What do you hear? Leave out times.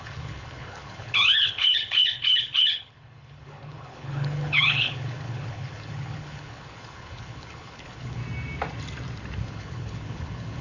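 Chicken pakora deep-frying in hot oil in a wok, a steady sizzle.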